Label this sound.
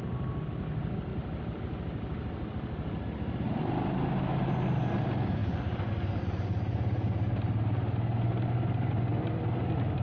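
engine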